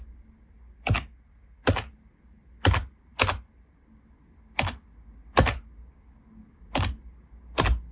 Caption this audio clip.
Sound effects > Other mechanisms, engines, machines
The sound of slow typing on a membrane keyboard. Recorded with an iPhone 13.
computer, keyboard, typing, key, keystroke, type, tapping, PC, press